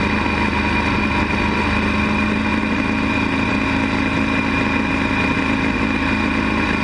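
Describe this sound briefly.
Motorcycle engine running steadily while the bike is ridden along a road.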